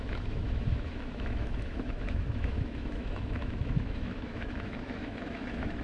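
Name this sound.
bicycle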